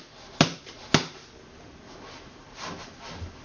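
Three sharp slaps on a lace-up boxing glove, about half a second apart, followed by faint rustling as the glove is handled.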